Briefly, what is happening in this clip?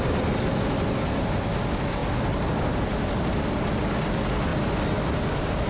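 Kids-class dirt go-kart's small engine running at racing speed, heard from on board the kart, with steady wind and track noise. Its pitch rises and falls through the laps.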